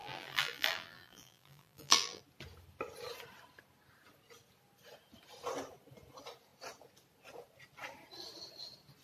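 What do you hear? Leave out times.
A rolling pin rolled back and forth over a slab of halwa on a ghee-greased banner sheet, giving irregular rubbing and soft knocks.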